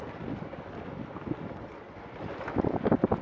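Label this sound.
gravel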